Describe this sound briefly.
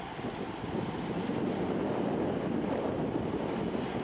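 2M62U diesel locomotive's two-stroke 14D40 engines running at low speed as the locomotives move slowly.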